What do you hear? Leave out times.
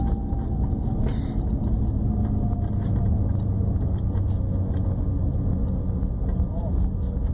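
Regional jet cabin noise just after touchdown: a steady rush of jet engines and airflow as the aircraft decelerates on the runway.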